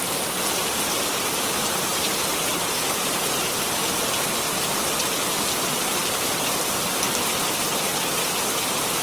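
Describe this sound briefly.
Steady rain falling on wet paving stones and puddles.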